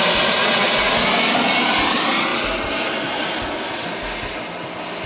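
Jet airliner passing low overhead: a loud jet engine roar that fades steadily from about halfway through as the plane flies away, its whine sliding down in pitch.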